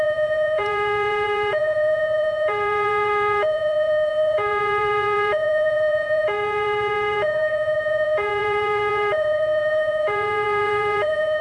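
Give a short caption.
Railway level-crossing warning alarm sounding its two-tone signal.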